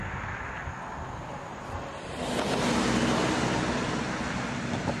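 A car passing close by on the road, its tyre and engine noise swelling about two seconds in, over wind rumble on the microphone.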